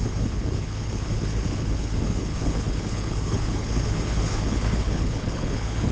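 Wind rushing over the microphone of a touring motorcycle at road speed, with the motorcycle's steady low engine drone underneath.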